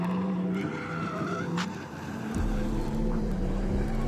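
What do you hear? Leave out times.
Drift car engine revving up and down with tyres squealing as it slides.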